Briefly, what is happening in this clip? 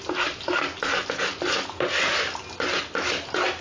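Oxtail pot on the heat sizzling and crackling with frequent irregular pops as the seasoning sauce and butter beans are tipped in, with stirring and scraping sounds mixed in.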